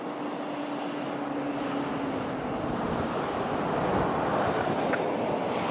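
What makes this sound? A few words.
diesel locomotive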